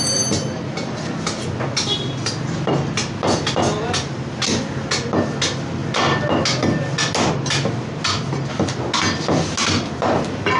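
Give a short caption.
Heavy butcher's cleavers chopping goat meat and bone on thick wooden chopping blocks.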